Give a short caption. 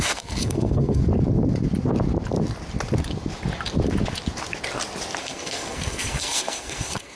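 Footsteps on pavement.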